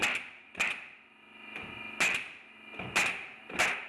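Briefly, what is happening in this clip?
Pneumatic coil nailer firing nails through plywood flooring into 2x4 framing.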